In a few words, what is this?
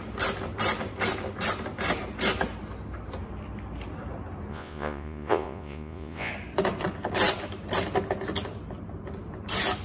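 ratchet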